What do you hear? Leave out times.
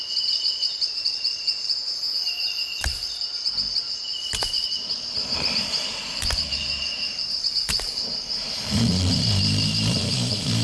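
Steady insect chirping in a nature soundscape, with short bird chirps on and off and four sharp clicks.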